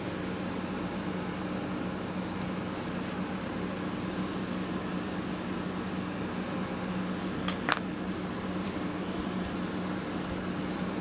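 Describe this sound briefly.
Window air conditioner running with a steady hum and fan noise.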